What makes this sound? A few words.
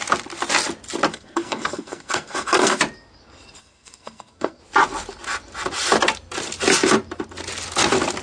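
plastic wrap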